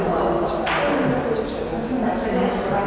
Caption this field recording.
- Interlude - Presentation of Conference Pierre Schaeffer: mediArt